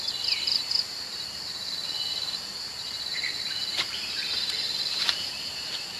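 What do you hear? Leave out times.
Steady high-pitched buzzing of an insect chorus.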